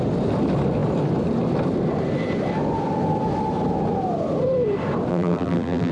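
Wicked Twister impulse roller coaster ride: a steady rush of wind and track noise. About halfway in, a single high tone holds for about two seconds, then slides down and fades.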